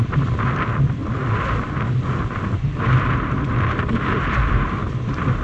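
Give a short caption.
Strong wind buffeting the microphone in a steady low rumble, with choppy water sloshing in surges against the hull of a small boat.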